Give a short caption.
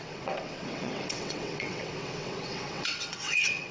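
Metal spoon clinking and scraping against a steel bowl while scooping out thick curd.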